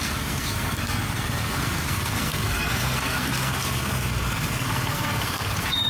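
Lump charcoal burning in a grill, crackling faintly with scattered small pops, over a steady low rumble.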